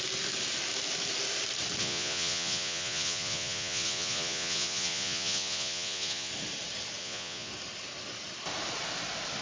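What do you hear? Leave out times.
N gauge model electric trains (KATO Tokyu 5000 series and Greenmax 2020 series) running on TOMIX plastic cant track: a steady rolling hiss of small wheels on rail with a faint motor hum.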